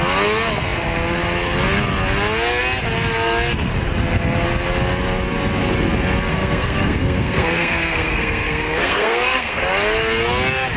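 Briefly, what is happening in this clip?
Snowmobile engine revving up and easing off over and over as the rider works the throttle.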